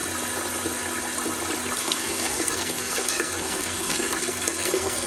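Tap water running steadily into a stainless steel pot of rice noodles in cloudy, starchy water, as the noodles are rinsed in the sink.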